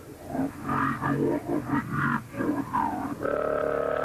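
A voice making short wordless grunting sounds, several in a row, then a louder, longer one starting near the end.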